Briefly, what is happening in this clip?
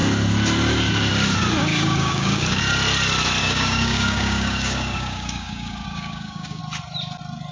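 Motorcycle engine running close by.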